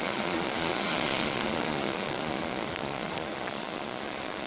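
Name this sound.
ocean waves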